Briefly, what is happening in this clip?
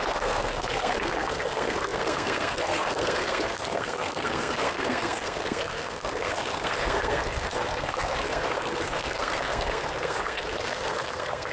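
Steady rushing and rippling of a river's current.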